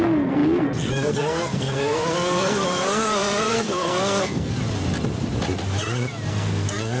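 Race car engine heard onboard at full throttle on a dirt autocross track: the engine note climbs in pitch and drops back at each gear change, over a steady hiss. About a second in, the sound cuts abruptly from one car to another.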